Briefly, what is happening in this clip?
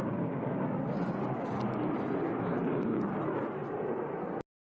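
Military fighter jet engine roar during a low display pass, continuous and loud.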